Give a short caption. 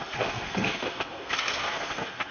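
Ice hockey play: sticks clacking, skates scraping and hard knocks of bodies against the boards and glass, with spectators' voices.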